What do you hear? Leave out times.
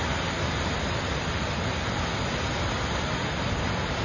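Cascading waterfall tumbling down a rocky gorge: a steady, even rush of falling water.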